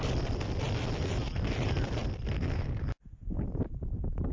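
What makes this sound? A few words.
wind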